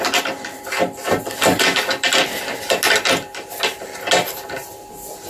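A landing-net adaptor being screwed onto its carbon handle: a run of faint, irregular small clicks and scrapes as the threads turn, with one sharper click about four and a half seconds in, then it goes quiet.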